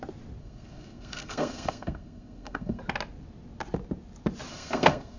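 Handling noises from rummaging through furniture and bedding: scattered light knocks and clicks of a wooden drawer and a box being moved, with two longer rustles, about a second in and near the end.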